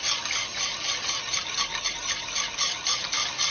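Wire whisk stirring a thick ube halaya mixture in a stainless steel pan, scraping against the metal in quick, regular strokes.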